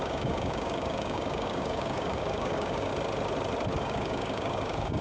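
Mitsubishi Pajero's diesel engine idling with an even clatter, heard close through the open bonnet, with a few soft low thumps. The engine has been running hot and has lost its radiator water, which is being topped up.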